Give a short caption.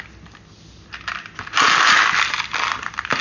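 Glossy slime being worked by hand.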